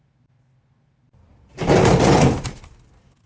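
A loud, noisy crash-like clatter about halfway through, lasting about a second and fading out, after a stretch of near quiet with a low hum.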